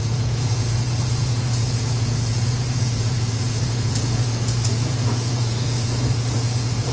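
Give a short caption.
A steady low hum with a faint hiss, unchanging throughout; no distinct sounds stand out.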